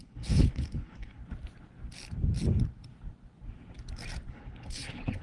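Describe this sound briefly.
OXGN Musky fishing reel working against a hooked fish: its drag and gears clicking and whirring in irregular runs as the fish pulls.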